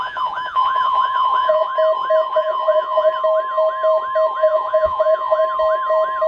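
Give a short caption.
Midland NOAA weather radio receiving an alert. First come two bursts of data tones from the emergency alert header.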